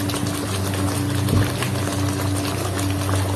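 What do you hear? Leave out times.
Thick chili sambal simmering in a wok, bubbling over a low steady hum.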